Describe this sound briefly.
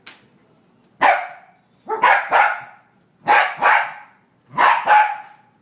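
Scottish terrier barking repeatedly.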